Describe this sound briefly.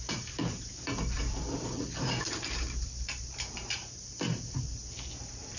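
Scattered light clicks and knocks of pliers working on the valve fitting of a copper water line.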